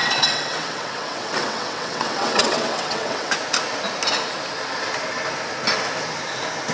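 Ceramic noodle bowls clinking and knocking together as they are handled and set down on a steel counter, a sharp clink every second or so, some ringing briefly, over a steady background din.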